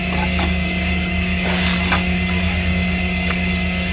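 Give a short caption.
Tow truck engine idling with a steady low hum, while the wheel-lift's metal tire straps and ratchets click and rattle as they are tightened on the car's front wheels.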